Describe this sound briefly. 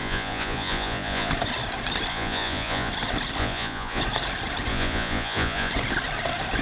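Traxxas Slash radio-controlled truck climbing a rocky hillside, heard from a camera mounted on the truck. Its drivetrain whines steadily while the tyres crunch and clatter over loose rocks and gravel.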